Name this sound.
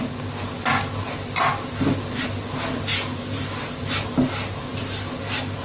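spatula stirring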